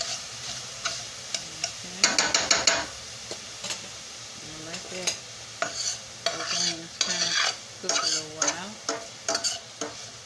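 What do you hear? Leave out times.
Metal slotted spoon scraping and stirring diced onions around a stainless steel skillet, over the steady sizzle of the onions frying. The stirring works the browned meat juices off the bottom of the pan.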